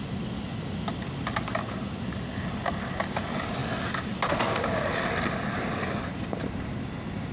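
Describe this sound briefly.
Skateboard wheels rolling on pavement, with sharp clacks of the board's tail popping and landing.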